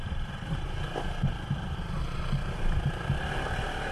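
Bajaj Pulsar NS200's single-cylinder engine running at low revs while the motorcycle crawls over loose gravel, an uneven low throbbing rumble.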